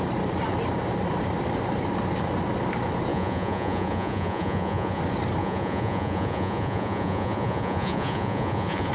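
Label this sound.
bus engine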